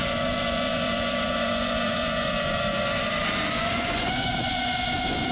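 FPV racing quadcopter's four T-Motor F60 Pro II 2700kv brushless motors and props whining in flight, the whine rising in pitch around three to four seconds in as throttle is added, over a steady rush of wind noise.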